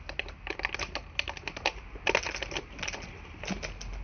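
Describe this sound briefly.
Empty plastic drink bottles crinkling and clattering as puppies nose, push and step on them, an irregular run of sharp clicks and crackles.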